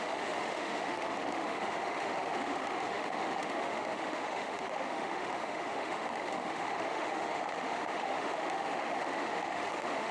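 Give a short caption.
Hundreds of motor-driven wooden sticks hanging on ropes, knocking and scraping inside cardboard boxes: a dense, steady crackling rattle made of countless small ticks.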